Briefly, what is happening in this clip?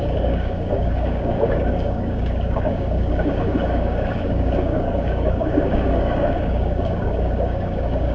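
Underwater sound of players swimming in a pool: a muffled churning rush of kicking and splashing, heard through the water, over a steady low pulsing hum.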